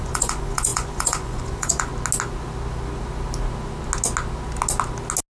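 Sharp clicks, several in quick pairs, as the buttons of a 433 MHz key-fob remote are pressed and the KR1204 relay module's small 12 V relays switch on and off. The sound cuts off abruptly near the end.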